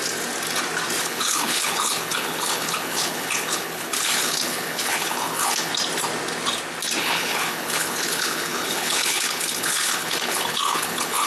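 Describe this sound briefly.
Close-up biting and chewing of crispy Popeyes fried chicken: irregular crunches of the breaded crust between softer chewing.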